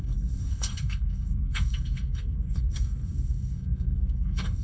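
Brass cover on a boat engine's raw-water fitting being screwed down by hand: a few light metallic clicks and scrapes, spread over several seconds, over a steady low hum.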